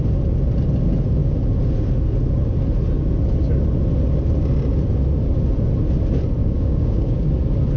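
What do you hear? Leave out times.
Cockpit noise of an Airbus airliner rolling out along the runway just after touchdown: a loud, steady low rumble.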